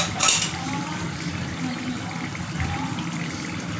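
Mini potato singaras deep-frying in soybean oil, a steady sizzling and bubbling, with a brief louder hiss about half a second in. The singaras are golden and fully fried, after about ten minutes over low heat.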